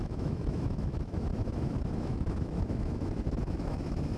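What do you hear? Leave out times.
Steady low rumble of engine, tyre and wind noise heard from inside a 1999 Honda Civic driving at speed.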